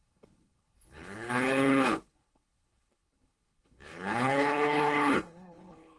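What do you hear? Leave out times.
Several cows mooing over and over.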